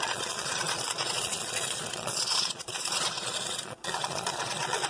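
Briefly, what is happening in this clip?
Scroll saw running with its blade cutting through quarter-inch wood stock, a steady reciprocating sound as the piece is fed around a curved outside line, with a few brief gaps.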